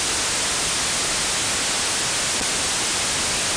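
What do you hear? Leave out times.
Loud, steady hiss of static, like white noise, that does not change at all.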